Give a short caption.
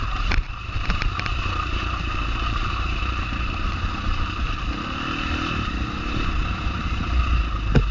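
KTM 500 dirt bike's single-cylinder four-stroke engine running under load on a rough trail, with knocks and clatter from the bike over the ruts.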